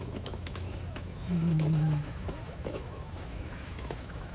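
Crickets chirring steadily in a high-pitched chorus, with a few light ticks and a brief low-pitched sound about one and a half seconds in.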